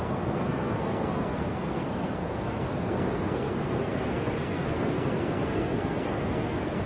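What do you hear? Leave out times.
Strong storm wind blowing steadily against a tent, heard from inside it.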